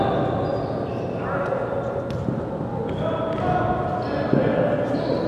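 Echoing indoor soccer game in a large sports hall: players calling out, with a few sharp knocks of the ball being kicked.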